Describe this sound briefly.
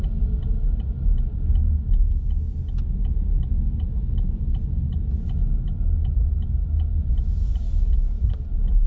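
Chevrolet Bolt electric car driving on wet roads in the rain.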